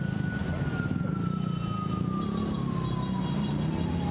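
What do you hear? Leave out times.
Steady low rumble like vehicle or traffic noise.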